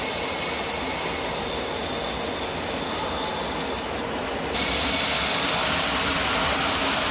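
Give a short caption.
Running noise inside a locomotive cab as the train moves: a steady rumble and rush.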